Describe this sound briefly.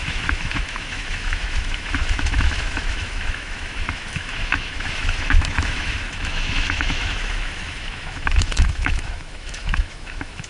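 Mountain bike ridden fast down a dirt and stone trail: tyres crunching over gravel and wind rumbling on the microphone.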